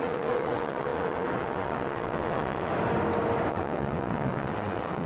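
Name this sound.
vehicle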